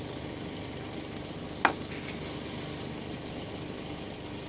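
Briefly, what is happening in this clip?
Cricket bat striking the ball in net practice.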